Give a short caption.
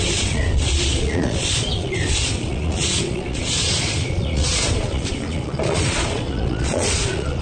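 Long-handled stick broom sweeping leaves and grit across a concrete and paving-block walkway.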